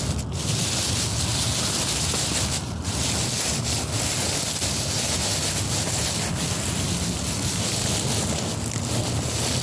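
A kitten crunching dry cat food kibble, many small crisp crunches over a steady rustling hiss, with a low bump near the end.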